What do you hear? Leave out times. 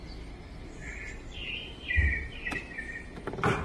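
A few sharp clicks and knocks as the plastic casing of an Olive OLV-5 oxygen concentrator is handled.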